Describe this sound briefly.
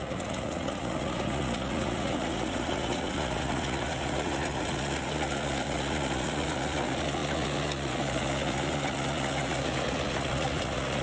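Shibaura tractor's engine running steadily, driving a rotary levee-building attachment through a PTO shaft.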